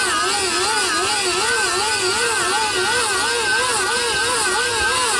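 Vacuum-cleaner universal motor whining with a rasp from its brushes as a bicycle wheel spins it as a generator. The pitch rises and falls about once a second with the uneven turning.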